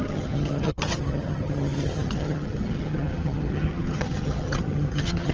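Plastic cling film crinkling as it is peeled off a takeout food tray, over steady room noise; the sound cuts out for an instant about a second in.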